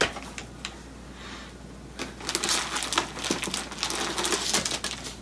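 Plastic packaging and wrapped items crinkling and rustling as a child rummages in an Easter basket: a couple of light taps at first, then a dense run of crinkling from about two seconds in that stops shortly before the end.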